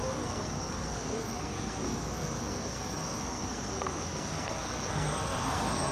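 Car driving along a city road: steady road and engine noise with a constant high-pitched whine over it.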